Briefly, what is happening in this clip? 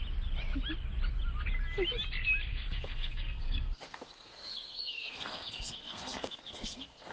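A dense chorus of many birds chirping and calling over one another.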